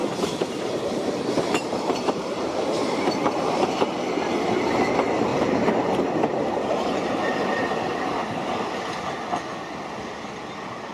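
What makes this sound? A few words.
steam train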